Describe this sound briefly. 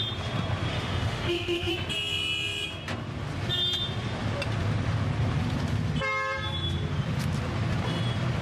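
Road traffic rumbling steadily, with vehicle horns tooting several times.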